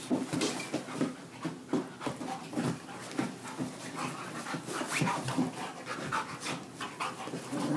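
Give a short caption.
An Old English Sheepdog and two small dogs play-fighting on a dog bed: scuffling and many short, irregular dog noises.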